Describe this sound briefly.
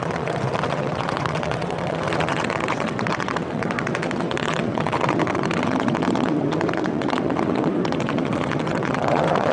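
Lockheed C-130 Hercules running its four Allison T56 turboprop engines, a loud propeller drone.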